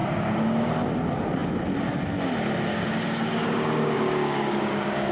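Diesel pickup trucks running at full throttle down a drag strip, the engine note loud and steady. Its pitch rises, dips briefly about two and a half seconds in, then holds again.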